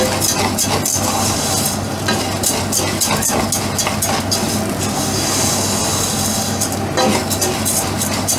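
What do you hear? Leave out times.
Wooden spoon stirring and scraping dry rice around a stainless steel saucepan, in irregular short clicks and scrapes, over a light sizzle of the rice toasting in olive oil and garlic before the water goes in.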